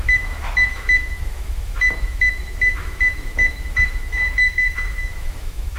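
Mobile phone keypad beeping as its keys are pressed: well over a dozen short, high beeps at an uneven pace, with a brief pause about one and a half seconds in.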